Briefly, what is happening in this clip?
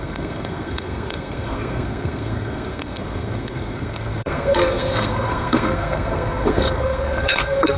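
A high insect trill pulsing steadily in the background, with scattered sharp knocks and clicks.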